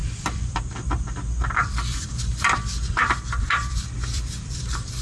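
A gloved hand spins a new oil filter onto its mount by hand: a run of small scrapes and clicks, a few sharper ones about one and a half to three and a half seconds in, over a steady low hum.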